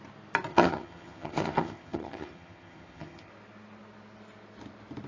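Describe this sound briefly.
Scattered short knocks and rustles as a whole scorpion fish is handled and turned over on a cutting board.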